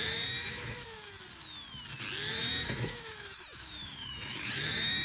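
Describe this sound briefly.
Green Hitachi electric drill boring a row of holes through a bamboo stalk, one after another. For each hole the motor whine jumps up in pitch.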